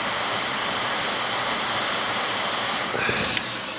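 Hot air rework station blowing a steady hiss onto a MacBook logic board while a cracked capacitor is desoldered and lifted off.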